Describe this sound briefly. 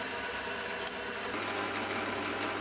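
Metal lathe running with its steady gear whine, an insert tool taking light turning cuts on a split-ring part held on a super-glued arbor.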